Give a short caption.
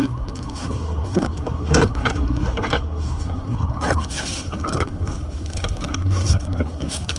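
Irregular metallic clinks and sharp taps of hand tools and a mallet working on a van's underbody drivetrain parts.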